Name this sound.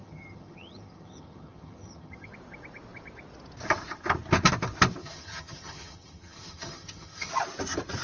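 knocking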